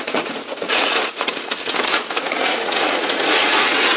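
Cardboard toy box being handled as its contents are slid out: continuous rustling and scraping with small clicks.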